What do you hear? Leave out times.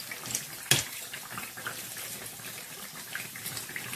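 Tunisian fricassé dough frying in shallow hot oil, with a steady sizzle and fine crackling as hot oil is spooned over the pieces.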